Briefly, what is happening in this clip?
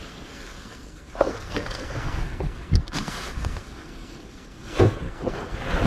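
Dry fallen leaves rustling and crackling as they are scooped up with hand-held leaf grabbers and dropped into a plastic tub, in irregular bursts with a few knocks of the tools.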